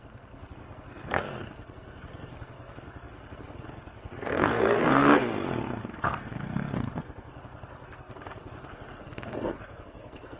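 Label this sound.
motorcycle engine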